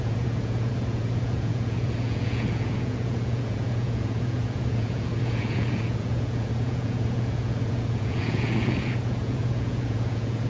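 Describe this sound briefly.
Sleeping cat snoring.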